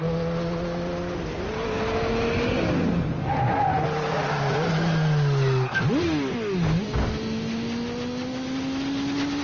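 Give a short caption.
Car engines revving hard in a chase, their pitch climbing and dropping back again and again through gear changes, with tyres squealing and skidding.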